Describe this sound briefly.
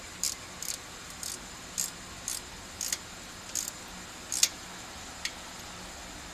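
Hand socket ratchet slowly tightening small carburetor fuel-bowl bolts.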